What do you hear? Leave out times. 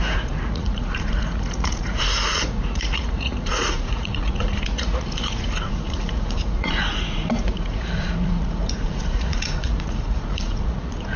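A person slurping up instant noodles and chewing them, with several short slurps between stretches of chewing and a few sharp clicks.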